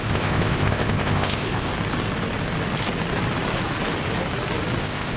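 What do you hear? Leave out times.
Steady hiss of rain falling on a wet street, with the low rumble of strong wind on the microphone and a few brief sharper rushes of hiss.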